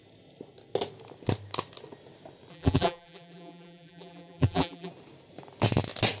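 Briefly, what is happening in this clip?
Printed paper wrapping being torn and crinkled by hand off a small box, in irregular sharp rips and rustles.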